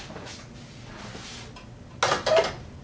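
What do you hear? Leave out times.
Metallic clinks and rattles from a Gray/Western 50G payphone's coin mechanism, as coins are handled in it.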